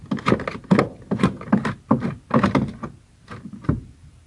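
Long Phillips screwdriver turning a blower motor resistor screw behind the dashboard: a run of irregular clicks and knocks from the tool at the screw and housing, thinning out after about three seconds.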